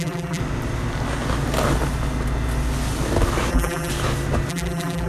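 Small clicks and rustles as pliers and small plastic Mini 4WD chassis parts are handled during assembly, about one and a half seconds in and again between about three and four and a half seconds in, over a steady low room hum.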